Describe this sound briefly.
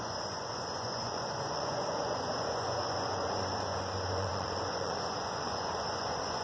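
Steady night chorus of crickets, a continuous high buzz over a low hum and hiss.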